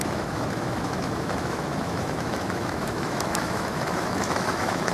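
Steady hiss of rain falling on a wet street, with a few sharp drop ticks.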